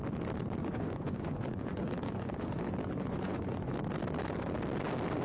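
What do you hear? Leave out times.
Motorboat engine running steadily at speed, with wind rushing over the microphone.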